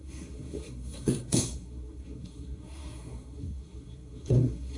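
A few sharp knocks and clatters of hickory golf clubs being handled and laid down on a workbench, the loudest about four and a half seconds in, over a low steady hum.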